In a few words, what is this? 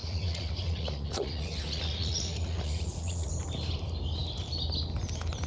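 birds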